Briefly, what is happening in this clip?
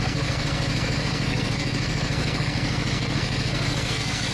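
Portable circular saw bench running, its engine going steadily as the large blade rips logs into planks.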